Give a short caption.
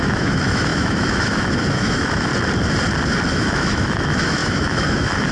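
Motorcycle riding at steady road speed: wind rushing over the microphone with engine and tyre noise, constant throughout.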